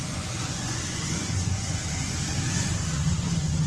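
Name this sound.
engine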